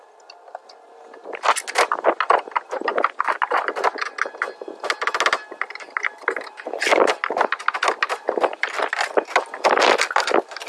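Old weathered wooden deck boards being pried off the joists with a crowbar: a dense run of cracking, crunching and scraping wood, starting about a second in.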